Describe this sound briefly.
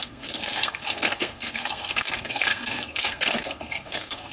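Paper wrapper of a fast-food wrap being unwrapped by hand.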